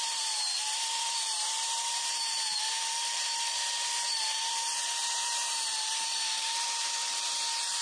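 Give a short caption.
Electric power tool motor running steadily with a high whine.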